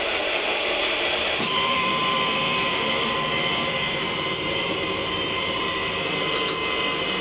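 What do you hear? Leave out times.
Electric pipe threading machine running at its slow speed while its die head cuts threads on a 3-inch (80 mm) mild steel pipe: a steady mechanical running noise with a few steady tones.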